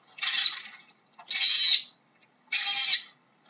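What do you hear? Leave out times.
Otter calling.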